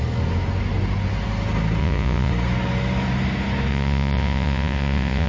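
Small passenger boat's engine running steadily under way, with a low droning hum and a rushing hiss over it; it grows slightly louder about one and a half seconds in.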